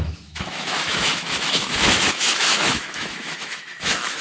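Aerosol brake cleaner hissing as it is sprayed onto a roller rocker to clean it: a short thump at the start, then one long spray of about two and a half seconds and a shorter second burst near the end.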